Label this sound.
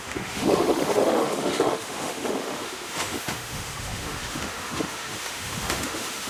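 wind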